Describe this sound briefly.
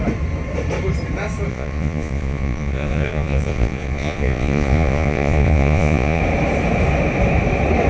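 LIRR Budd M3 electric multiple-unit train running along the track, heard from the leading car: a steady rumble with wheels clicking over rail joints and switches.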